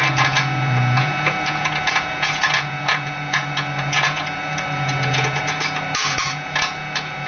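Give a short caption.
Wire-feed welder arc crackling irregularly as beads are laid on steel tubing and bracketry, over a steady low electrical hum.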